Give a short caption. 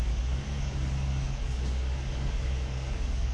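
1958 Ford F100 panel truck's engine running with a steady low rumble, its pitch shifting a few times.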